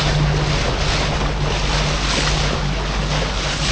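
Boat engine running steadily under way, with water rushing past the hull and wind buffeting the microphone.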